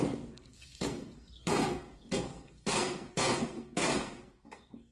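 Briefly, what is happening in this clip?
Hammer driving nails through a corrugated metal roofing sheet into the timber frame.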